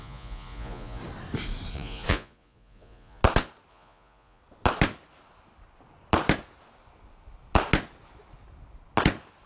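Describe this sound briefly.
Consumer fireworks going off.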